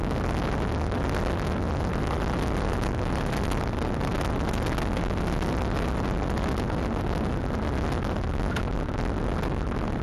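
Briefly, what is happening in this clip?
Steady wind rushing over the microphone of a camera moving fast down a road descent, loudest at the low end, with tyre noise on the asphalt under it.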